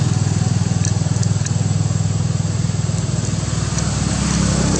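Low, steady rumble of an engine running, with fine rapid pulsing. A faint steady high tone sits above it, and a few light clicks come about a second in.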